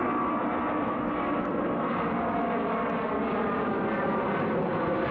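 Airbus A300-600ST Beluga's twin General Electric CF6 turbofans at climb power just after take-off, passing overhead, loud and steady.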